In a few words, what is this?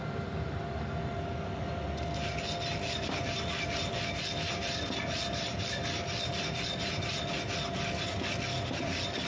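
wire brush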